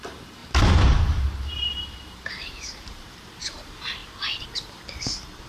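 A sudden loud thump about half a second in that fades over about a second, followed by a child's soft whispering.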